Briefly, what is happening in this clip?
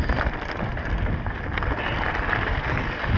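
Wind buffeting the microphone of a camera on a moving mountain bike, over the rumble and rattle of knobby tyres rolling on a gravel dirt trail.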